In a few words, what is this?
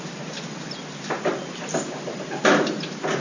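bird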